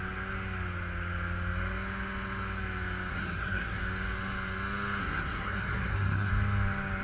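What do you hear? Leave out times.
Polaris snowmobile engine running under way through deep snow.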